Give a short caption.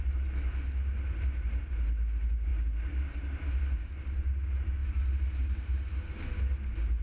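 A car driving at highway speed: steady road and engine noise with a heavy low rumble.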